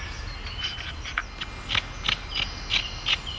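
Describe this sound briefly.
Small woodland birds chirping.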